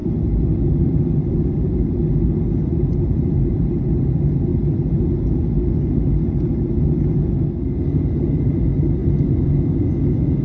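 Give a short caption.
Steady low rumble of a Boeing 737-800's cabin in flight: airflow over the fuselage and the drone of its CFM56-7B engines, heard from a window seat behind the wing.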